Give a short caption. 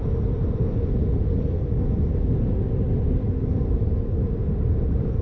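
Motorcycle riding at steady highway speed: wind rushing over the microphone on top of the engine and road rumble, even throughout with a steady hum in it.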